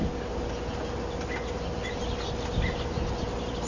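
Outdoor ambience: short faint chirps every second or so over a steady hum, with a low thump just after the start and a softer one near two and a half seconds in.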